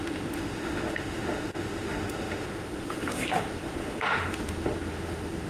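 Metal utensil stirring runny ragi dosa batter in a glass mixing bowl: faint wet stirring, with a few light ticks and then one sharp clink of metal on the glass a little past the middle.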